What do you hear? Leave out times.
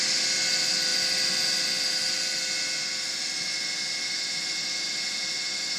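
Bobcat SG60 hydraulic stump grinder's cutting wheel spinning freely in the air, with the track loader's engine running to drive it.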